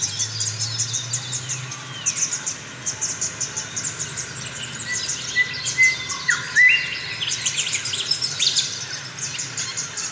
Wollombi NSW, Australia - Wollombi Morning Birds
16 November, 05:30